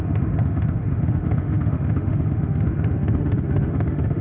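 Harley-Davidson Forty-Eight's air-cooled 1200 cc V-twin running steadily at idle through an aftermarket Vance & Hines exhaust, with a low, uneven throb.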